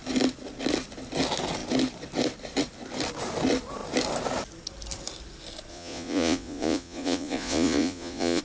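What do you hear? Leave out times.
Crunchy ice coated in matcha powder being chewed.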